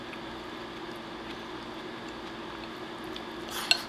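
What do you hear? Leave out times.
Eating from a ceramic rice bowl with chopsticks.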